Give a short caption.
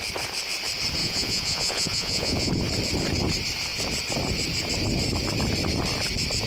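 A steady, dense chorus of insects chirring high in pitch, with gusts of wind buffeting the microphone now and then.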